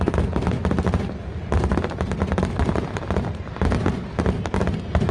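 Aerial fireworks bursting overhead: dense, rapid crackling and popping reports, many a second, easing briefly about one and a half seconds in before picking up again.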